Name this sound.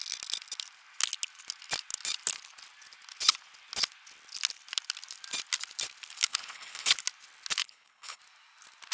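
clicks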